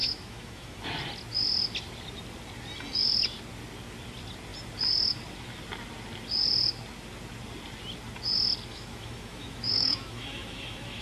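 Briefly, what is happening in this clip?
Wild bush ambience.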